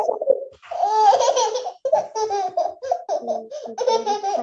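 A child laughing in short, choppy, high-pitched bursts, heard over a video-call line.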